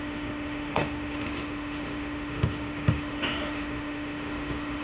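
A few scattered short clicks and taps, one sharp and loud about a second in, over a faint steady hum.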